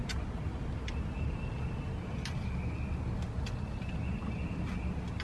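A handful of short, sharp metallic clicks from a wrench working a transmission cooler line fitting under the truck, spaced irregularly over a low steady rumble.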